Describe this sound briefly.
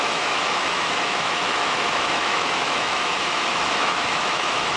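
WMATA Metrorail train standing at the platform, its onboard equipment running with a steady hiss.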